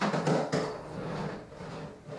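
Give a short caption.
Knocks and rubbing from a refrigerator being handled.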